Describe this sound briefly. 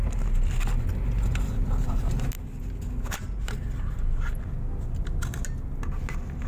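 Low, steady road and engine rumble heard inside the cabin of a moving Honda Mobilio.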